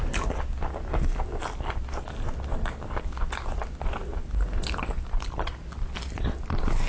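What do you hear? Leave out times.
Close-miked eating: steady chewing and biting of chicken curry and rice eaten by hand, with wet mouth sounds and many small, sharp crunches and clicks.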